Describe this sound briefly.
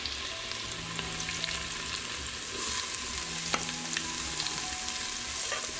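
Chopped onion sizzling steadily as it is dropped into hot oil and ghee in a steel pot, with a few sharp metal-on-metal clicks as the steel spoon scrapes the plate.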